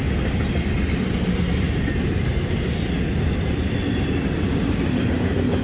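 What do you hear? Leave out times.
Florida East Coast Railway intermodal freight train passing: its well cars, loaded with truck trailers and double-stacked containers, roll by with a steady rumble of steel wheels on the rails.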